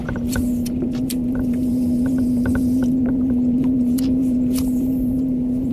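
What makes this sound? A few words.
boat motor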